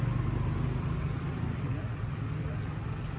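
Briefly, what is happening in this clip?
Oil and masala sizzling on a large iron tawa over a steady low rumble, with voices in the background.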